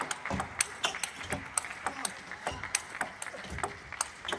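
Table tennis rally: the ball clicking sharply off paddles and table in a quick back-and-forth rhythm, a few hits a second.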